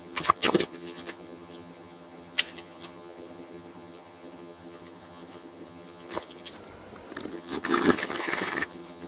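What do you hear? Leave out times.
Hand tools being handled on a workbench: scattered metallic clicks and clacks as pliers, a screwdriver and other tools are worked, picked up and set down.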